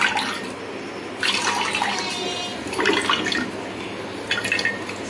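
Coconut milk dripping and trickling into a steel pot as ground coconut paste is squeezed by hand in a metal strainer, in four or five short wet spurts.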